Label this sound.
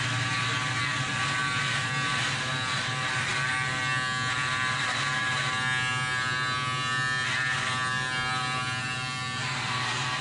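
tattoo machine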